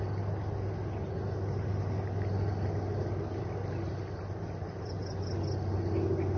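Steady low mechanical hum, like a running engine, with four quick high chirps about five seconds in.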